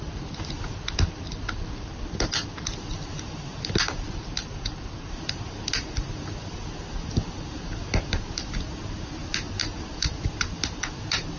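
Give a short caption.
Small, sharp metallic clicks at uneven intervals, now single, now in quick little clusters, from a lock pick and tension wrench working the pin tumblers inside a 40 mm Yale padlock.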